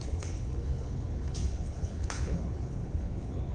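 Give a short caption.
Sleeved trading cards being handled and set down on playmats: a string of light, irregular clicks and taps, over a low steady background hum.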